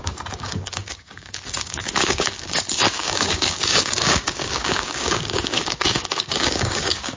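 A foil-wrapped baseball-card pack being handled, crinkled and torn open by hand: a continuous run of crinkling and rustling wrapper noise.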